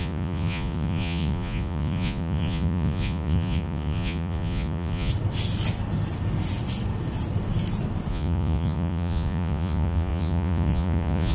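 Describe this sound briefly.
A comb drawn again and again through dense, tightly coiled natural afro hair during detangling.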